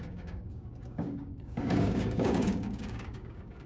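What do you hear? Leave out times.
The cover of a walk-behind core aerator being unlatched and lifted off.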